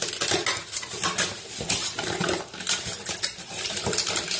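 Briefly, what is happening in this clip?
Unpacking a plastic shower caddy by hand. Cardboard box handling and knocks give way to the clear plastic wrap rustling and crinkling as it is pulled off the caddy, with light clicks and taps of hard plastic.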